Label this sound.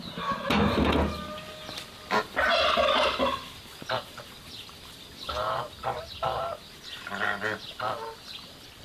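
poultry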